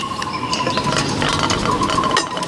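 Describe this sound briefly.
Camping stove and cookware being handled: clinks and knocks of metal, a red fuel bottle being fitted to the stove, and noisy pouring or hissing.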